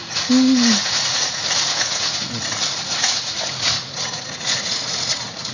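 Metal shopping cart rattling and clattering as it is pushed over the store floor, a steady run of small clicks and jangles.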